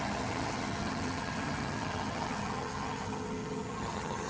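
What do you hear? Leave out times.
Heavy diesel engines of a Hyundai crawler excavator and a HOWO Sinotruk dump truck running steadily while soil is loaded into the truck bed.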